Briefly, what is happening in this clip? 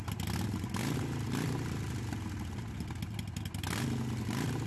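Harley-Davidson Sportster 48's air-cooled V-twin running steadily, heard close at the exhaust muffler, with its level gently rising and falling. The bike is running after a new fuel pump and fuel filter were fitted.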